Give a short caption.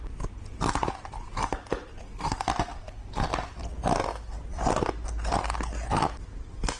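Close-miked crunching of frozen matcha ice: a fast, unbroken run of crisp bites and chewing.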